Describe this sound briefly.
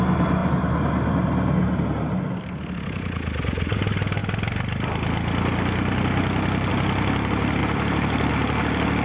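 Al-Ghazi tractor's diesel engine running steadily under load as it drives a front-mounted reaper binder cutting wheat.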